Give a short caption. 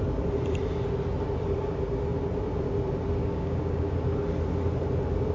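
Steady tyre and engine noise heard inside the cabin of a Lifan X60 SUV cruising at highway speed: a low rumble with a steady hum over it.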